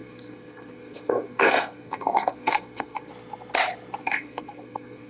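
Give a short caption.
Hands handling and opening sealed trading-card packaging, small cardboard mini boxes and foil packs. It gives irregular sharp clicks, snaps and short crinkles, about a dozen, spaced unevenly with brief quiet gaps.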